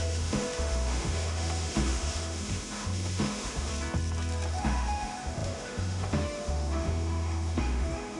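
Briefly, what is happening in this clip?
Chopped onion sizzling in hot oil in a nonstick frying pan, the sizzle starting suddenly as the onion goes in, with occasional scraping as a wooden spatula stirs it.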